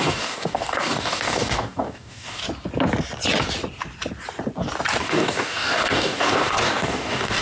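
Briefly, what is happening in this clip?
A hardcover picture book handled and its pages turned close to the microphone.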